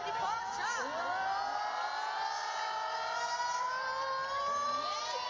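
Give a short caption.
A large crowd cheering and screaming, many voices overlapping with several long held screams.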